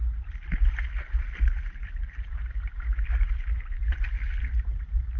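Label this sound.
fish splashing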